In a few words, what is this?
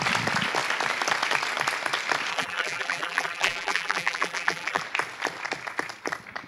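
audience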